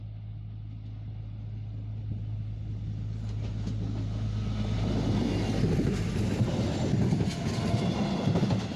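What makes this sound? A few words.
railbus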